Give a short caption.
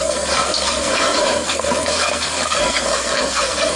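Egg sizzling in hot oil in a cast-iron wok, with a long-handled spatula scraping and clacking against the wok many times as it is stirred.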